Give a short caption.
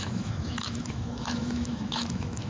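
Footsteps on a concrete sidewalk.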